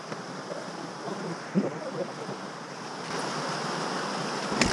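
Wind noise on the microphone, a steady rushing that swells about three seconds in. A single sharp knock comes near the end as the motorcycle is handled.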